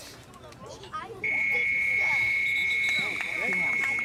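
A game-clock horn sounding one long steady tone for about three seconds, starting about one and a half seconds in, signalling the end of the period.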